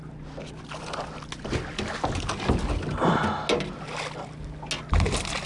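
Water splashing and sloshing against a small fishing boat, with knocks on the boat, over a steady low hum. A sharp knock comes a little before four seconds in and a heavy thump at about five seconds.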